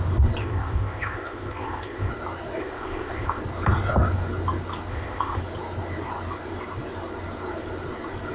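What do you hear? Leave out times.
Computer mouse clicks and small desk handling noises over a low room hum.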